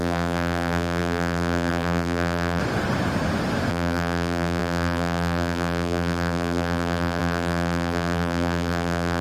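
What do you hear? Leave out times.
Creek water rushing over rocky rapids below a waterfall, a steady rushing noise.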